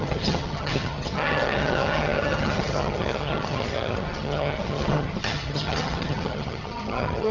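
Heavyweight boxers' gloved punches landing and feet shuffling on the ring canvas, heard as scattered sharp smacks and thuds. The loudest smacks come a little past four and a half seconds in.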